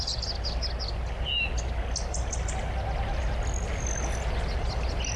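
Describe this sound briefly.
Several small birds chirping and trilling in quick runs of high notes over a steady low outdoor rumble.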